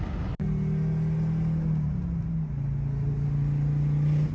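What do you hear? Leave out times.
1994 Audi S4's turbocharged 20-valve inline five-cylinder engine, with a 3-inch straight-pipe exhaust and no catalytic converters, heard from inside the cabin on acceleration pulls. The engine note climbs with the revs and drops back at each gear change, across a few short clips.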